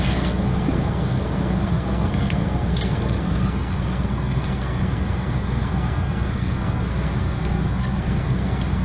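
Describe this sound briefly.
Steady low rumble of a car, heard inside the cabin, with scattered crisp crunches and crackles as a flaky fried mathri is bitten and chewed.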